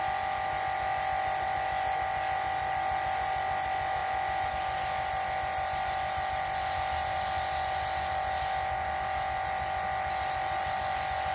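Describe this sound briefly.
Pressure washer running continuously: a steady whine over the hiss of its water jet.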